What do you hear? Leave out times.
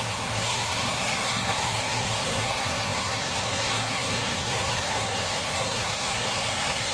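Farm diesel engine noise running steadily.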